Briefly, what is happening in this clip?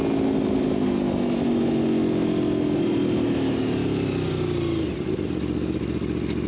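Aprilia Tuono V4 1100 Factory's V4 engine and exhaust heard from the rider's seat under way, its pitch rising and falling again and again with throttle and gear changes, over wind rush on the microphone.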